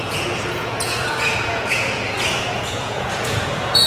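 Basketball being dribbled on a gym floor, a thud about every half second, over crowd voices. Near the end a referee's whistle blows, loud and held.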